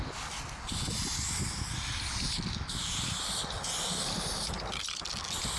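Aerosol spray-paint can hissing in repeated spurts of about a second as black paint is laid on, with the strongest burst about five seconds in. An uneven low rumble runs underneath.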